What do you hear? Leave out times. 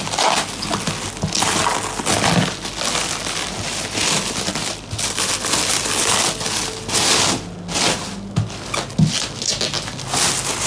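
Clear plastic wrap crinkling and rustling in irregular crackles as the film-wrapped cardboard box is handled and turned over.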